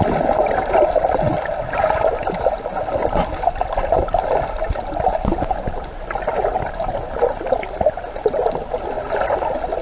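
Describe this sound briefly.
Muffled underwater water noise picked up by a camera while snorkelling over a reef: a steady dull wash with scattered small clicks and crackles throughout.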